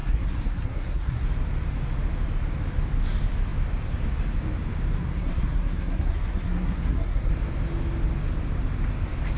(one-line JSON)
{"title": "康樂里, Zhongshan District - Sitting in the park", "date": "2014-02-06 14:02:00", "description": "Sitting in the park, Environmental sounds, Construction noise, Traffic Sound, Binaural recordings, Zoom H4n+ Soundman OKM II", "latitude": "25.05", "longitude": "121.52", "timezone": "Asia/Taipei"}